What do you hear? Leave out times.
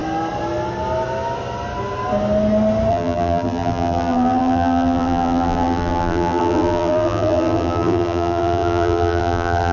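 JR Kyushu 813 series electric train's inverter and traction motors whining as it accelerates away from a station.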